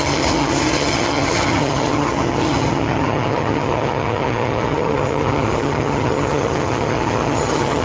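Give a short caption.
MTR M-Train electric multiple unit heard from inside the car, running through a tunnel: a steady rumble of wheels on rail and running gear.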